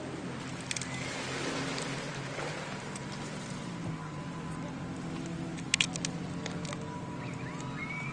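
Seashore background of surf and wind with a steady low hum, broken by a few sharp clicks; the loudest is a double click about five and a half seconds in.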